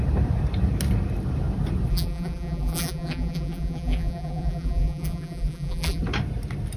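Copper craft wire being pulled through nylon-jaw pliers to straighten it, with small sharp clicks from the pliers and wire every second or so.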